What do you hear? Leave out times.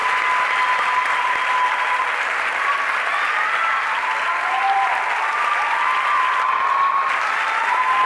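Theatre audience applauding steadily, with a few wavering calls sounding over the clapping.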